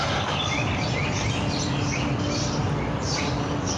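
Songbirds chirping in short, scattered calls over a steady outdoor background hiss.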